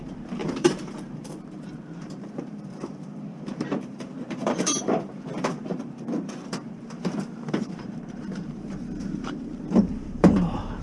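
A sheet-metal boiler being handled and lifted: scattered knocks, clunks and scrapes of thin metal casing, with the loudest clunks near the end, over a steady low hum.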